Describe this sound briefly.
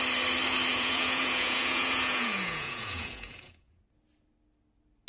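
Countertop blender with a red base blending milk, ice cream and cereal into a milkshake.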